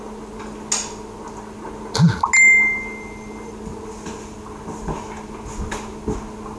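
A dull knock, then a sharp metallic clink that rings on with a clear tone for about a second: metal cookware or a utensil striking a pan on the stove. A few faint ticks before and after.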